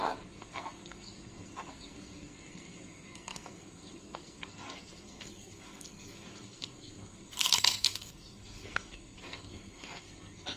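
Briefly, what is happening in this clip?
Someone eating with a metal spoon on a plastic plate: small clicks and scrapes of the spoon, with chewing.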